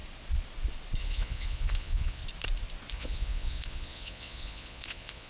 Soundscapes > Other
Handling keys - windy outdoors manipulación llaves en exterior a punto de llover recorded using ZOOM H6 recorder / XY microphones Lanús, Argentina, 2025
field-recording, keys, outdoors, wind